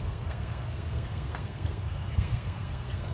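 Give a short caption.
Steady high, thin insect drone over a constant low rumble, with a few faint clicks.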